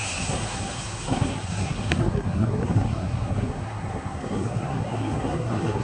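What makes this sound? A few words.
RC airplane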